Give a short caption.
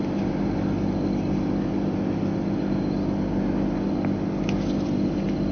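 A steady low background hum with a few faint, sharp clicks and ticks scattered through it. The clicks come from a precision screwdriver tip working a tiny screw into the bottom edge of an iPhone 8's metal frame beside the charging port.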